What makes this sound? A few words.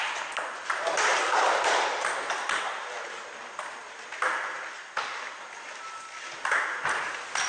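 table tennis ball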